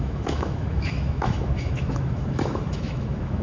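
Tennis ball struck by rackets in a rally: a serve hit well under half a second in, then three more sharp racket-on-ball hits roughly a second apart. The near player's shots are louder than the far player's.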